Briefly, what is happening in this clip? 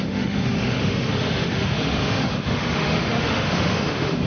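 Motorcycle engine running steadily at low road speed, with wind and road noise.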